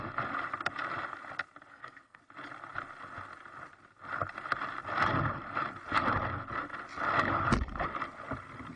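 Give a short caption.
Plastic kayak hull scraping and rattling over gravel as it is dragged ashore, in two long stretches with a pause and a single knock in between.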